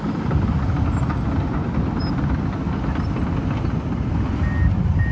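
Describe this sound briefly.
Heavy diesel engines of a SANY single-drum roller and a Komatsu D51PXi crawler dozer running close by, a loud steady rumble.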